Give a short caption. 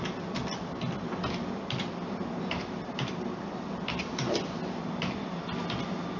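Computer keyboard keys being typed one at a time, faint irregular clicks with short pauses between them, as a short command is entered.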